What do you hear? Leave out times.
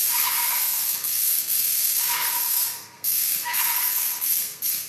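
Airless paint spray gun hissing in bursts as the trigger is pulled and released while spraying a door: two long passes.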